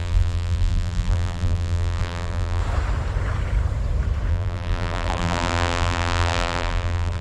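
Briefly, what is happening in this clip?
Small waves breaking and washing up a sandy shore, with wind rumbling on the microphone throughout.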